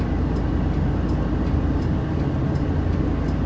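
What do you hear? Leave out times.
City bus engine idling, heard from inside the cabin at the front as a steady low hum.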